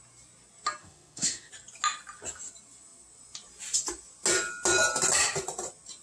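Metal kitchenware clinking and clattering: a metal measuring cup tapping against a stainless steel mixing bowl of flour and salt, then the bowl knocking and rattling as it is set onto a stand mixer's base, the loudest clatter about four and a half seconds in.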